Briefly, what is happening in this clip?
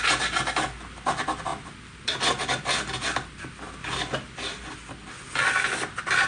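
Pencil scratching as it traces around the foot of a model boiler, in several runs of short strokes.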